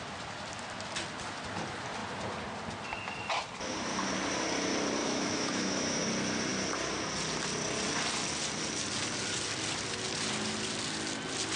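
Street noise: a motor vehicle engine running close by over a steady rustling hiss, with a sharp click about three seconds in and a thin high whine for several seconds after it.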